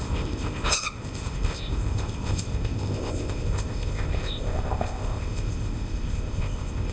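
A dog's short, high yelp about half a second in and a louder, sharp sound near the end, over a steady low rumble.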